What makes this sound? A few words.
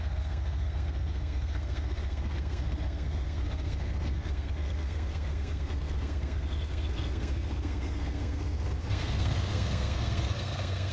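freight train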